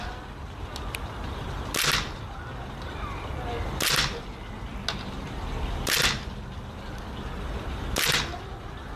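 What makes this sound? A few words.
airsoft pistol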